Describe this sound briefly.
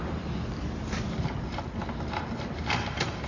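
Ratchet wrench clicking in short runs as a bolt on an engine's timing end is worked.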